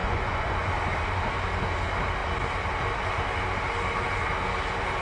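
Loaded HYA bogie hopper wagons of a stone train rolling past close by: a steady rumble of wheels on rail.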